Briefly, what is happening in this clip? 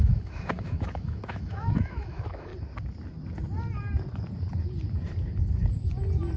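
Footsteps on a concrete road while walking with a handheld phone, over a steady low rumble.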